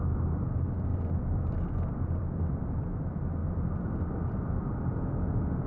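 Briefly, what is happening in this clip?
Ford Fiesta heard from inside the cabin while driving at speed: a steady engine drone mixed with road and tyre noise.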